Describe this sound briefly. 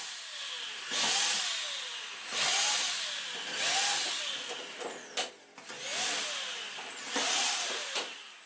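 Scattered clicks and knocks of work at the wall.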